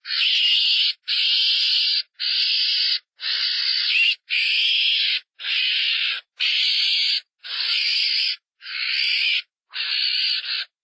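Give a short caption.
Chồn đèn (mongoose) calls played as a hunting lure.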